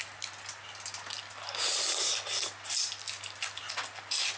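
Close-miked sounds of shell-on shrimp coated in wet Cajun sauce being peeled and pulled apart by hand, with wet crackling of the shell. A longer rustling stretch comes about two seconds in, and a few sharp clicks follow near the end.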